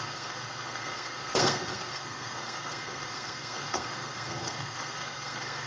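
A single sharp metal clack about one and a half seconds in, then a faint tap about three and a half seconds in, from the hood latch and sheet-metal hood side panel of a 1929 Ford Model A being unlatched and swung open, over steady room tone.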